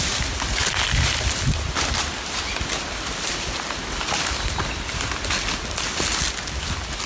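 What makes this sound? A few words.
pruning saw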